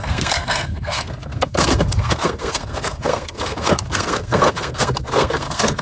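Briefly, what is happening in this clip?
Scraping, rustling and small knocks of a thin wire being pulled by hand through a hole in a pickup's underbody, with jacket-sleeve rustle close to the microphone and a low rumble of wind on the microphone.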